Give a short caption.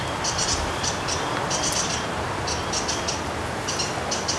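Insects chirping in short repeated trills, one after another, over a steady background hiss.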